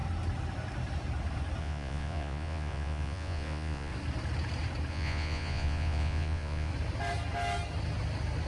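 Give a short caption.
Engines of vintage long-hood trucks running low and steady as the trucks drive slowly past.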